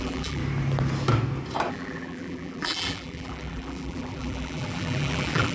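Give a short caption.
Stainless steel plate clinking and knocking now and then as dough is kneaded and pressed on it by hand, in scattered sharp clicks.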